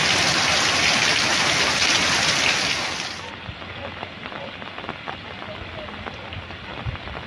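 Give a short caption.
Heavy rain falling as a steady, dense hiss.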